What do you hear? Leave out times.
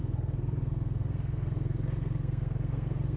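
Small motor scooter engine running steadily while riding a bumpy dirt track, with scattered knocks and rattles from the bodywork over the bumps.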